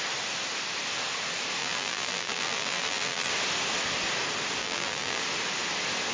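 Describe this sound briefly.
Heavy typhoon rain and wind.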